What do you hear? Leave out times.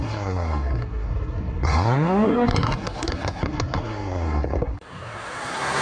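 BMW 3 Series exhaust.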